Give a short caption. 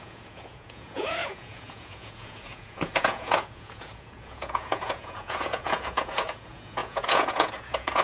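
Hands rummaging in a canvas tote bag.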